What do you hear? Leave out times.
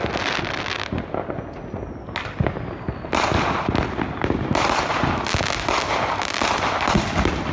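Many fireworks and firecrackers going off at once: a steady wash of crackling.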